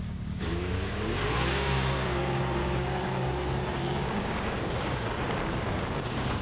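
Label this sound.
UTV engine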